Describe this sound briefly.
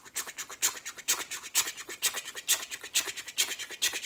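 A woman imitating a steam train with her mouth.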